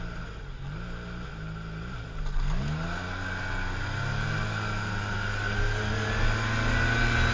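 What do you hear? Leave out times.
Arctic Cat snowmobile engine running under way.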